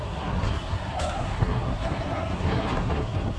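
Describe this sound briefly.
Wind rushing over a race bicycle's onboard camera microphone at speed, a steady low buffeting. It is scattered with sharp clicks and knocks, and a faint steady whine runs underneath.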